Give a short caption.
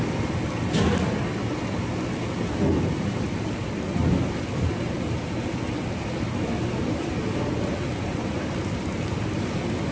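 Steady sizzle of food frying in hot oil in a large wok. A few short knocks and clinks break through.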